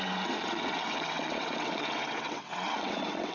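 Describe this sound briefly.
Off-road competition vehicle engines running hard under load on a steep dirt climb.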